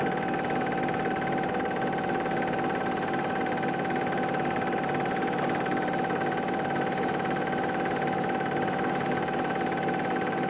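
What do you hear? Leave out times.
Super 8 film projector running: a steady mechanical whir with a constant tone, unchanging throughout.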